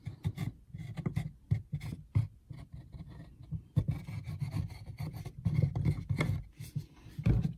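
Pine pieces being handled and rubbed on a wooden workbench while carpenter's glue is squeezed from a plastic bottle onto the joints: scattered clicks and scraping. One louder knock about seven seconds in.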